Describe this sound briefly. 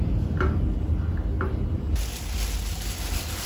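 A silicone spatula stirs soup in a stainless steel saucepan with a few soft scrapes and taps.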